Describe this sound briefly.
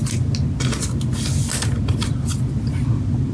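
Trading cards being handled and set down on the table.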